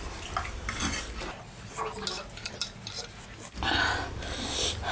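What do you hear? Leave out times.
Metal fork clinking and scraping on a ceramic plate.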